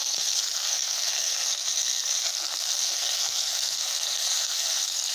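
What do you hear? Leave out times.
Chopped red onions sizzling loudly in hot oil in an iron kadai, with a metal spatula scraping and stirring them around the pan.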